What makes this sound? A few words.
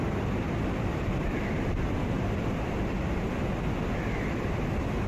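room noise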